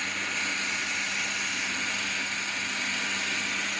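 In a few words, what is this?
vacuum pump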